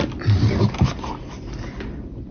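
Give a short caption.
Strands of glass pearls clicking and rattling against each other as they are handled.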